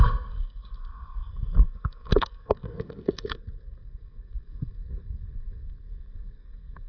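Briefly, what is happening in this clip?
River water sloshing and gurgling close to the microphone as it dips in and out of the surface.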